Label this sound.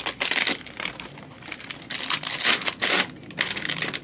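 plastic wrapper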